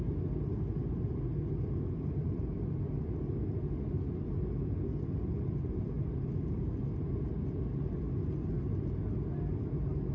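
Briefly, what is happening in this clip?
Steady low rumble of cabin noise inside an Airbus A220-300 airliner in flight: the drone of its Pratt & Whitney PW1500G geared turbofan engines blended with the rush of air past the fuselage.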